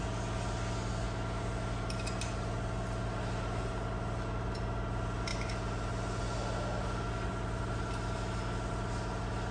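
Steady machine hum, a motor running at an even speed, with a couple of faint clicks.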